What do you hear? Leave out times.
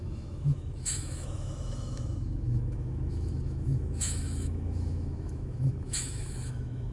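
Inside a car driving slowly: a steady low engine and road hum.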